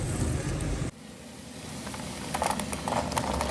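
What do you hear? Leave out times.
Methi-and-spinach masala sizzling and bubbling in a nonstick frying pan as it is stirred. After a cut, diced raw potatoes are tipped into the pan, landing with a scatter of quick ticks, and the frying sizzle carries on.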